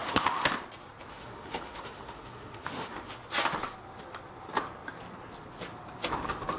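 Large maple burl being tipped and rolled across a concrete floor: irregular knocks, scrapes and crunches of wood and bark on concrete, busier near the end.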